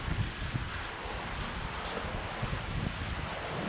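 Wind buffeting the microphone: an uneven low rumble in gusts over a faint hiss.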